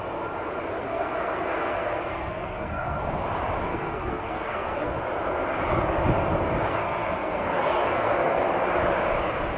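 Airbus A321 airliner's jet engines running steadily, a broad rushing jet noise that swells a little about eight seconds in.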